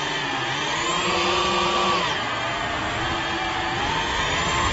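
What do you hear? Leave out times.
DJI FPV drone's motors and propellers whining, the pitch bending up and down with the throttle.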